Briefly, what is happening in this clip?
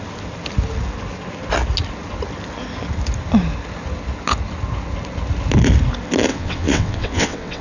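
Close-miked biting and crunching of dry, roasted, hard chunks in the mouth: scattered crisp cracks.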